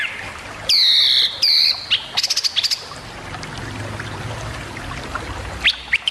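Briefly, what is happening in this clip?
A small songbird singing sharp, rapid-fire phrases of quick repeated notes, trills and fast falling whistles, high-pitched.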